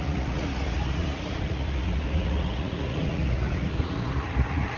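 Steady low hum and rumble of electric wall fans and air conditioning running in a room, with a couple of soft knocks near the end.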